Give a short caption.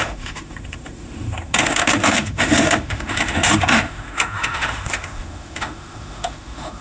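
Panasonic NV-HD630 VHS video cassette recorder's mechanism clicking and clunking in quick runs.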